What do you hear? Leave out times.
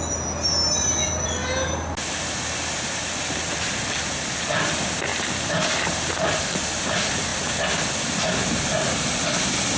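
GWR 5700-class pannier tank steam locomotive 4612 working slowly past at close range.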